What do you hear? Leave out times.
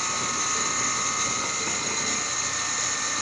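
Richpeace large-format CNC sewing machine running, its needle drive and gantry servo motors giving a steady mechanical clatter under a high whine as the sewing head stitches across thick quilted fabric.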